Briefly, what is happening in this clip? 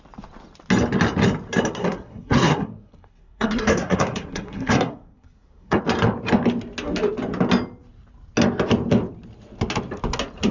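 Flatbed trailer strap winches being cranked tight with a winch bar.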